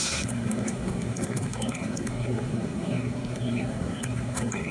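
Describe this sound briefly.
A young fox squirrel nibbling a piece of fruit held in its paws: many small rapid clicks and smacks of its teeth, over a steady low hum.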